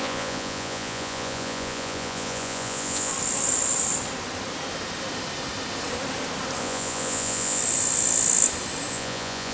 Lithuania, Sudeikiai, a bug
some insect sitting on a leaf and producing these high-pitched sounds